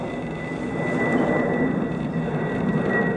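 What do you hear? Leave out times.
Steady droning rumble of an aircraft overhead, with a thin high whine that slowly drops in pitch.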